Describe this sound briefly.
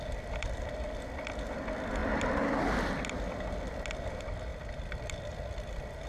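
Riding a bicycle.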